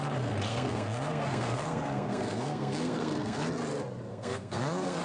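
Straight-piped engine of an old race-styled Japanese car blipped over and over, its pitch rising and falling roughly once or twice a second, with a short drop near the end before another rev.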